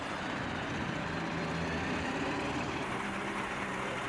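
Military armoured car (GAZ Tigr type) and an army truck driving by, engines running steadily with tyre and road noise.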